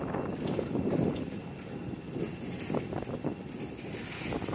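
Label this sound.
wind noise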